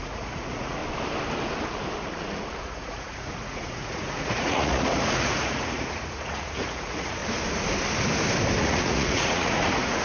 Kalkan, Turkey - 915e waves on the rocks
Binaural recording of waves hitting rocks in the small cove near the beach.
Binaural recording made with DPA 4560 on Tascam DR 100 MK III.